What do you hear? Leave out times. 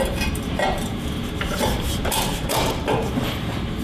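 Metal clinks and knocks of an exhaust manifold being handled and fitted against the cylinder head.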